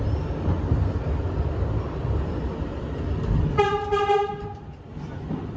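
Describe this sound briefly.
New York City subway train running at speed through the tunnel, a loud steady rumble with rattling wheels on the rails.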